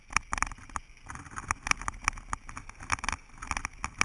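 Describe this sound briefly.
Bicycle riding along a gravel trail strewn with dry leaves: a dense, irregular crackle of tyres on gravel and leaves, with rattling and wind noise on the camera.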